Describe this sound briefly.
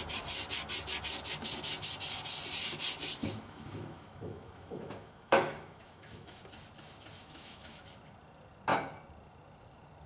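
Scotch-Brite pad wet with WD-40 scrubbed by hand around the lower liner sealing bore of a Caterpillar D13000 engine block.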